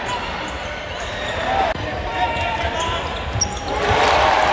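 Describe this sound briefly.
Live college basketball game heard from the stands: a basketball bouncing on the hardwood court under a steady murmur of crowd voices. Several brief swells of crowd noise rise out of it.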